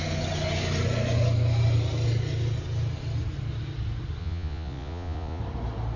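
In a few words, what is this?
road roller engine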